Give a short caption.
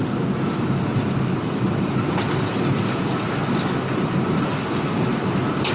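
Chicken pieces sizzling in hot oil in a sauté pan as they brown, a steady crackling hiss like light rain.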